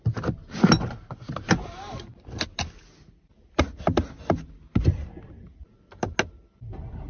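A string of sharp clicks and knocks from a Cadillac CT5's cabin controls, the steering-wheel paddle shifter and then the brake pedal being pressed. About six and a half seconds in, a steady low rumble starts as the car's 2.0-litre turbocharged four-cylinder is started.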